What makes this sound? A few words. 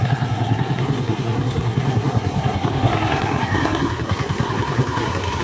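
diesel engine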